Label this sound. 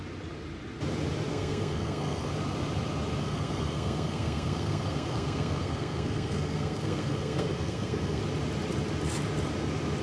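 cabinet fan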